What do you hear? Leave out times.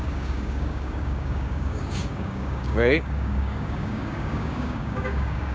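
City street traffic running steadily with a low rumble.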